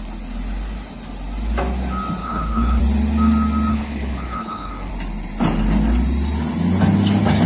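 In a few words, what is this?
wheel loader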